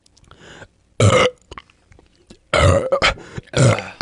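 Belching after chugging a can of beer: a short burp about a second in, then a longer run of burps near the end.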